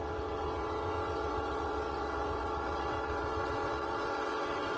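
Diesel locomotive's multi-chime air horn sounding one long steady blast, a chord of several notes, over a low engine rumble.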